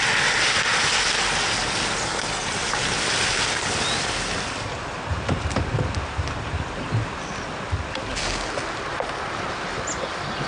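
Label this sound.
sizzling pan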